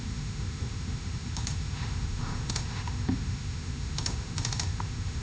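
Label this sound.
computer mouse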